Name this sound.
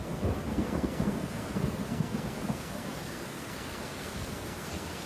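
rain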